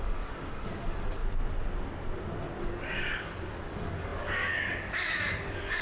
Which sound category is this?
Soundscapes > Nature